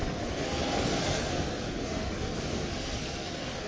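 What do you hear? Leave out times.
Heavy storm waves breaking and washing over rocks below a cliff, a steady rush of surf, with strong wind blowing across the microphone.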